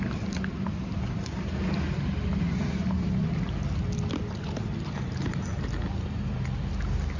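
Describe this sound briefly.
Puppies crunching and chewing dry kibble, with scattered sharp clicks of teeth on the pellets, over a steady low rumble.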